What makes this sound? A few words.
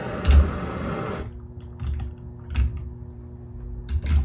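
torch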